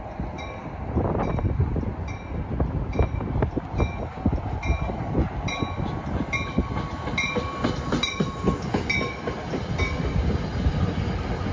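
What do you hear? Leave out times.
NJ Transit diesel commuter train passing through the station.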